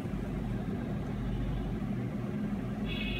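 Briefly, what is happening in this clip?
Steady low background hum with a faint hiss, unchanging throughout, with no distinct taps or other events.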